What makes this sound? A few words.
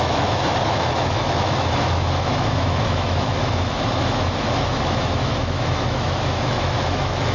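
diesel train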